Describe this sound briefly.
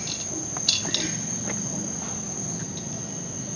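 A macaque handling a metal drink can on a stone path.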